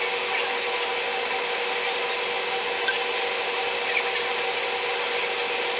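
Steady machine hum made of several held tones over a soft hiss, with a few faint ticks.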